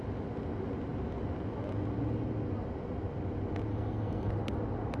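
A moving road vehicle heard from inside: a steady low engine hum and road rumble, with several short clicks in the last second and a half.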